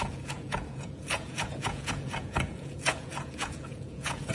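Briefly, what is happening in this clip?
Chef's knife chopping fresh basil, parsley and dill on a wooden cutting board.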